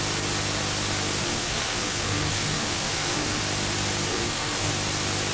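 Steady hiss with a low mains hum underneath: the background noise of an old analogue video tape's sound track, with no programme sound on it.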